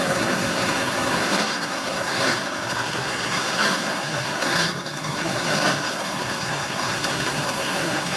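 Electric mixer grinder's motor running with a juicer jar, pulping pomegranate arils against a mesh filter basket: a steady whirring churn, its pitch shifting slightly now and then.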